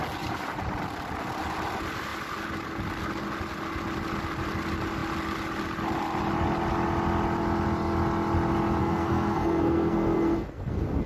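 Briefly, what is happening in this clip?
Big-block Ford V8 of a jet boat running hard at full throttle, a steady sustained engine note.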